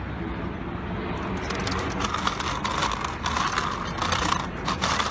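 A child's small bicycle rattling and clicking irregularly as it rolls along a pavement, over steady outdoor street noise; the clicking gets busier from about two seconds in.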